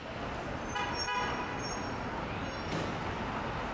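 Steady street traffic noise with a vehicle horn giving two short honks about a second in, and a single sharp knock near three seconds.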